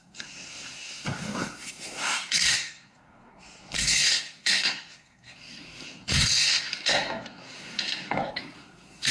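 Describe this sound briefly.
Hammer blows on a steel plate laid across bars on an anvil, bending it cold into a curve.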